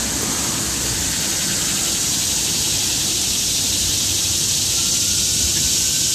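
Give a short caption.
A chorus of annual cicadas singing in the trees.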